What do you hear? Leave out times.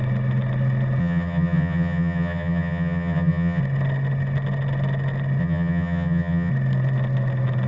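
Motorcycle engine running hard at track speed, heard from a mount on the bike.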